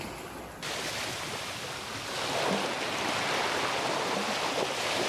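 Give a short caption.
Small Gulf surf waves breaking and washing up the sand, with wind on the microphone.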